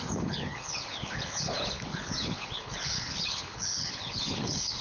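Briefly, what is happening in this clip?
Small birds chirping, many quick short notes sliding down in pitch, over a faint low rumble.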